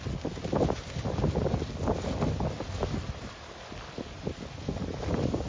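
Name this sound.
wind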